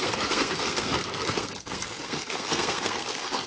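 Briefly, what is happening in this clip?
Colonised popcorn grain spawn being broken up and shaken in a plastic grow bag. Hard kernels clatter and the bag crinkles in a dense, rapid rattle, with a few brief pauses. This is the 'break and shake' that loosens the mycelium-bound clumps and spreads the colonised grain evenly.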